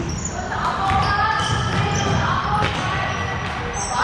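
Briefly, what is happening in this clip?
Basketball game in a large sports hall: a basketball bouncing on the hardwood court under indistinct shouts and calls from players and onlookers, all echoing off the hall.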